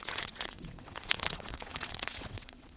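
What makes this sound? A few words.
plastic packaging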